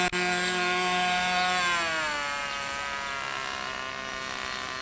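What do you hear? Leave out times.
Motor and propeller of a radio-controlled model airplane, a steady buzzing whine. It grows louder as the plane flies low past.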